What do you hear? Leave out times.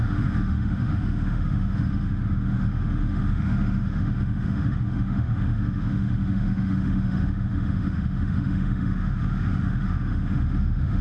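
Rotax 912UL four-cylinder four-stroke engine and propeller of a Drifter ultralight running steadily in flight.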